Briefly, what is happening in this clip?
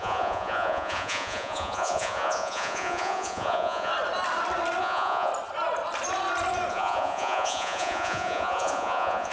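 Futsal ball being kicked and bouncing on a wooden sports-hall floor, sharp knocks echoing in the hall, under continual shouting and calling voices.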